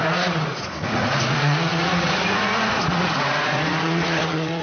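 A 2.0-litre turbocharged four-cylinder World Rally Car driven hard past at close range, engine at high revs. The engine note rises and dips briefly, then holds steady. There are two sharp cracks over it, about a second and a half apart.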